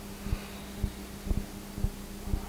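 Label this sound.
hum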